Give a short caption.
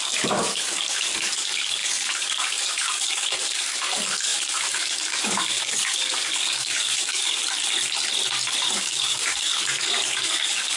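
Running water, a steady faint splashing hiss with scattered light knocks and splashes.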